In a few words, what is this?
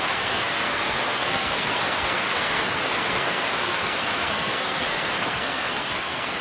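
noise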